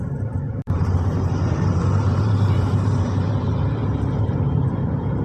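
Steady road noise inside a moving taxi: low engine and tyre rumble with a hiss of road and wind noise. The sound drops out for a split second about half a second in, then carries on a little louder and hissier.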